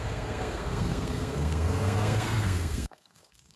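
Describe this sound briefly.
ATV (quad bike) engine running hard.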